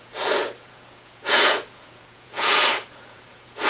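A person breathing hard and fast inside a full-face airsoft helmet and cloth mask, four forceful breaths about a second apart, to fog up the helmet's lenses.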